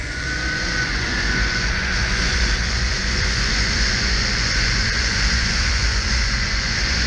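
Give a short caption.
Snowmobile engine running steadily at trail speed, with heavy wind rumble on the microphone.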